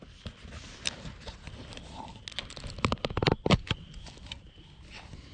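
Close rustling, crunching and knocking as people in camouflage clothing shift and get up among dry leaves and brush, with handling bumps close to the microphone. The knocks come thickest about two and a half to three and a half seconds in.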